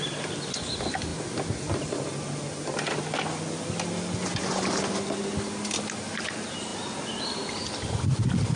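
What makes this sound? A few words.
hum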